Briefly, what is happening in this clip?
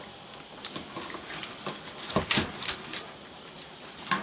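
Rough collie puppies, about three weeks old, nursing: irregular wet suckling clicks and smacks with small squeaks and grunts scattered throughout.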